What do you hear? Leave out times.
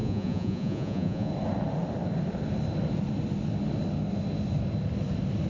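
Steady jet airliner noise at an airport.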